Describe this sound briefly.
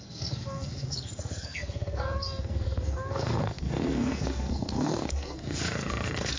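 Big cats calling: a run of short calls that bend in pitch, over a steady low rumble.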